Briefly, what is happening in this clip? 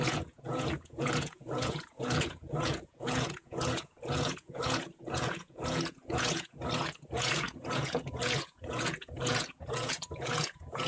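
Brastemp BWG12 top-load washing machine agitating a load of jeans in soapy water during the wash stage.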